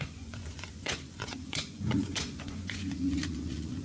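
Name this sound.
trading cards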